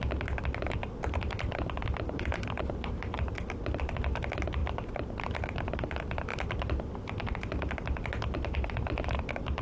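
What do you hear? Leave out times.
Fuhlen H75S mechanical keyboard with lubed KTT Strawberry linear switches, fully foamed and tape-modded, with PBT keycaps, typed on fast and continuously. A dense stream of key clacks with a few short pauses.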